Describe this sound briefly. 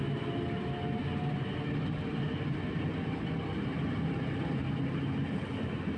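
Trolleybus electric traction motor whining as the trolleybus accelerates.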